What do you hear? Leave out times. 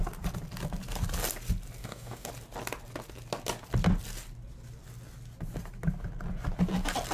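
Plastic wrap on a sealed Topps Tier One baseball card box being torn and crinkled off by hand.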